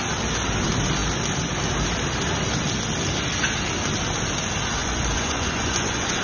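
Robotic arc welding: the welding robot's torch arc burns without a break, a steady crackling hiss with spatter.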